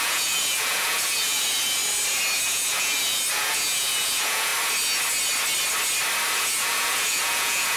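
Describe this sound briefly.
Angle grinder with a sanding disc running against a steel knife blade, giving a steady grinding rasp.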